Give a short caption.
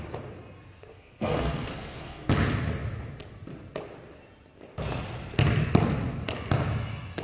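Basketballs bouncing on a hardwood gym floor and smacking into players' hands as they are passed back and forth: a run of irregular sharp hits, each echoing on in the large gym.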